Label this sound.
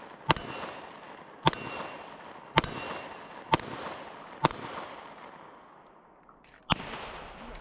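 pistol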